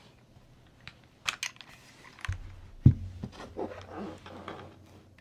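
A 60% mechanical keyboard being handled: a few sharp clicks and knocks as it is turned over and set down on a desk mat, the heaviest knock about three seconds in, followed by softer rustling and small clicks.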